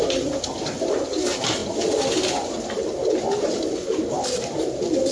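Several Alföldi-Körösi tumbler pigeons cooing at once in an enclosed loft, their overlapping coos running on without a break.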